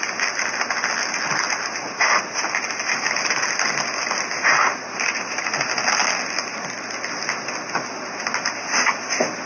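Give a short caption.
Small pointed scissors snipping through paper in short, irregular cuts, faint.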